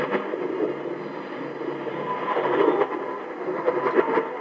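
Shortwave radio reception noise on a 17930 kHz broadcast between items: a steady, loud rushing hiss with static crackles and a few faint tones showing through.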